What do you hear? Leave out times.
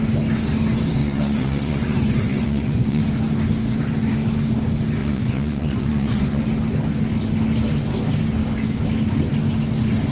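Aquarium filter running: a steady low hum with a constant wash of moving water.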